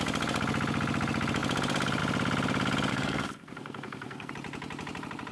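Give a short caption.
The mini power tiller's motor runs with a fast, even chugging rhythm.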